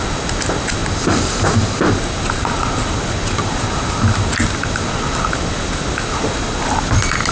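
Scattered small clicks and ticks of a screwdriver tightening the screws of a power-cord plug, the plug body shifting in the hands as it turns. The sharpest click comes about halfway through, with a quick run of clicks near the end.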